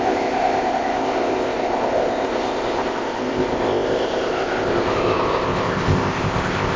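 New York City subway F train running through the station: a loud, steady rumble of wheels on rail with a humming whine that drifts slightly in pitch.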